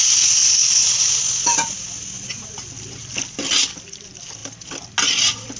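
Hot water pouring into a pan of fried chicken masala, a steady rush that fades out about one and a half seconds in. Then a steel spoon stirring the curry, a few short scrapes against the pan.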